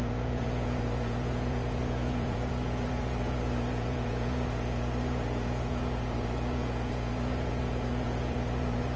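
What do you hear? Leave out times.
Steady electrical hum of running aquarium equipment, several low pitches held without change over a faint even hiss.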